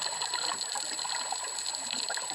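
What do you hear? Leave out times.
Underwater sound picked up by an action camera in its waterproof housing: a continuous crackle of fine clicks under a rushing wash of water, swelling at times in a way that fits a scuba diver's exhaled regulator bubbles.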